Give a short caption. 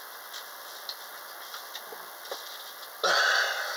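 Packaging being handled and opened: faint rustling and ticking.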